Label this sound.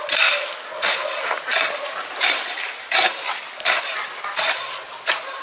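hoe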